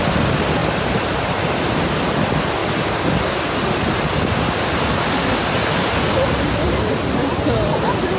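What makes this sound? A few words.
ocean waves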